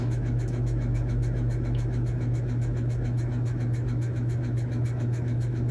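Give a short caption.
Steady low hum under faint scratchy rubbing of a makeup brush working eyeshadow onto the eyelid.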